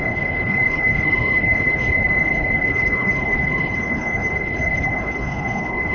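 Station departure buzzer sounding one steady high tone for about six seconds, the signal that the doors and platform gates are about to close, over the low hum of an E7 series Shinkansen standing at the platform.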